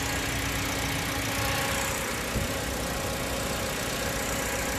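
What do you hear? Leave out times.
Toyota Avanza Premio's 1.5-litre four-cylinder engine idling steadily, heard with the hood open.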